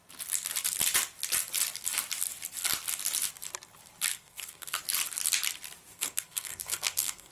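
A kitchen knife slitting the cellophane wrap around a plastic tray: a long, irregular run of sharp crinkling crackles as the film is cut and torn open.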